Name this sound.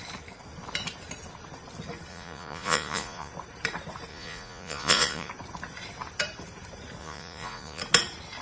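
spoon stirring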